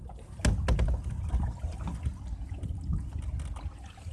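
Canoe paddles stroking through lake water, with splashing and trickling water and a strong surge of water noise about half a second in.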